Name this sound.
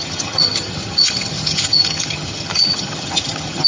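garlic peeling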